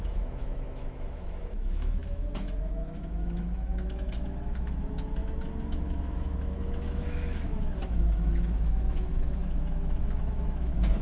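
Autosan M12LF CNG city bus driving, heard from inside the driver's cab: a steady low engine rumble with a whine that rises in pitch as the bus accelerates from about a second in, then falls away around seven seconds in. Scattered clicks and knocks of cab rattles over the top.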